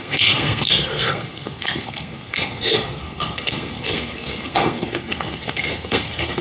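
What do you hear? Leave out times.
Close-up eating sounds of fried instant noodles being slurped and chewed, coming in irregular short bursts, with a fork now and then against the plate.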